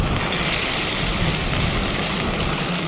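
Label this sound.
frying pan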